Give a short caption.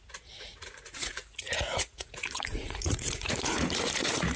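Chip paper crinkling and battered haddock being pulled apart by hand, heard as a scatter of small crackles.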